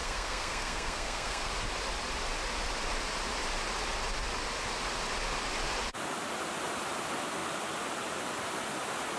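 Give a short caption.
Waterfall rushing, a steady dense wash of falling water with a few abrupt jumps in level and tone.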